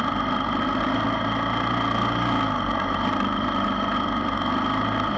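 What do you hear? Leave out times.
ATV engine running steadily while the quad rides along a dirt trail, its pitch shifting slightly now and then.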